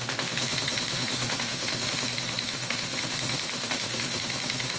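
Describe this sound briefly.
ASR-33 Teletype printing lines of text: a rapid, even clatter of type strikes from its print mechanism.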